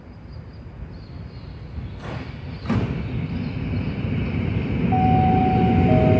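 An EN57 electric multiple unit approaching along the track, its rumble growing steadily louder. Two sharp clicks come at about one and a half and two and a half seconds in, and two steady whistling tones start about a second apart near the end.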